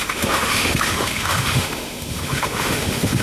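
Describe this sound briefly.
Shallow muddy water sloshing and splashing irregularly as someone wades and gropes through it by hand.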